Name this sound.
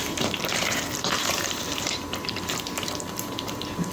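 stirring food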